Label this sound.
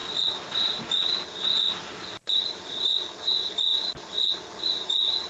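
cricket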